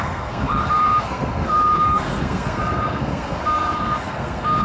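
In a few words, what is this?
reversing alarm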